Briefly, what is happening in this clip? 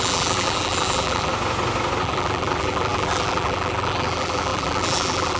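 Forklift engine running steadily while it holds a heavy load at a container door.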